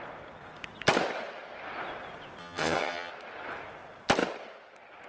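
Three single rifle shots from an M16-style rifle, about a second and a half apart, each followed by a fading echo.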